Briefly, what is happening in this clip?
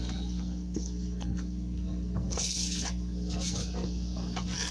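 Trading cards and cardboard packaging being handled: light clicks and soft rustles.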